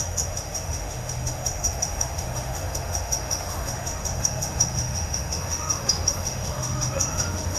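Crickets chirping in a steady, rapid series of short high pulses, about six a second, over a low steady hum.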